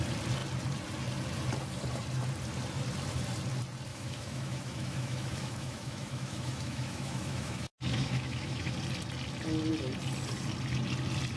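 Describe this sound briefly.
Boneless chicken leg sizzling as it fries in butter in a wok: a steady hiss over a steady low hum.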